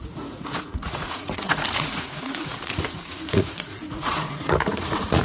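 Plastic bags of small kit parts rustling and crinkling as they are handled, with a few sharp knocks, the loudest near the end.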